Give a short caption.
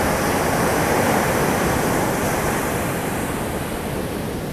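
Ocean surf on a sandy beach.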